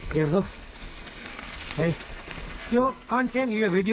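Steady rushing hiss of a mountain bike rolling along a dirt track, with a low rumble of wind on the microphone at the start. A man's voice comes in briefly near the start, again about halfway, and continuously from about three seconds in.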